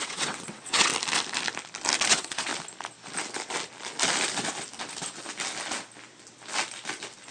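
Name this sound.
dog toy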